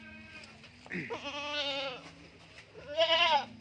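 Young Bligon goat bleating twice, each call wavering in pitch; the second, near the end, is the louder.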